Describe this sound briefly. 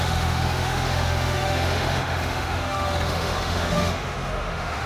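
Sonalika DI 745 III tractor's three-cylinder diesel engine running under load while hauling a loaded trolley, steady and growing louder as it comes closer, its note rising and falling a few times.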